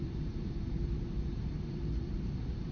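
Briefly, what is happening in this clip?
Cabin noise inside an Airbus A320-200 taxiing before takeoff.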